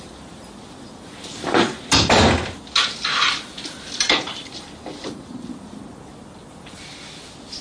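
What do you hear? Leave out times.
A few scattered clunks and knocks of things being handled in a room, like a cupboard door being opened and shut, with soft rustling between.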